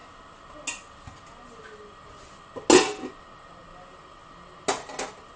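Metal cookware clanking: a ladle and a steel lid knocking against a metal kadai in a few sharp strikes. The loudest comes about three seconds in with a short ring, as the lid goes onto the pan.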